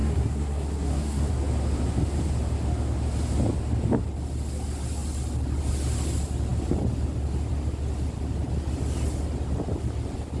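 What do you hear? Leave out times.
A ferry's engines running with a steady low hum under the rush of water and wind on the open deck.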